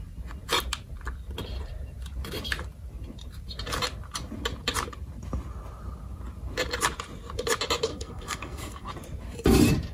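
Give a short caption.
Scattered small clicks and scratches of a hot glue gun being handled against the threaded neck of a stainless steel tumbler while the hole is plugged with glue.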